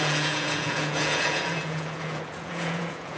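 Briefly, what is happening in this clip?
Vintage tram running: a steady low hum broken into short stretches.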